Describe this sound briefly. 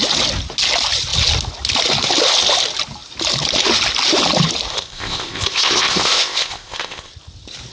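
Live carp being tipped from a crate into the lake from the bank.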